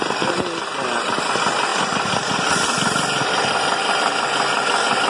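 BMW engine running with a continuous rattle, the sign of a faulty VANOS (variable valve timing) cam gear.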